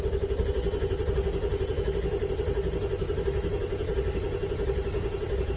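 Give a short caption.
Starter cranking a 7.3 L Power Stroke V8 diesel: the engine turns over steadily with a quick, even pulse and a constant starter whine, but it never fires. It is a crank-no-start, with injection control pressure building only to about 265 psi while the IPR is maxed at 65%, not enough high-pressure oil to start.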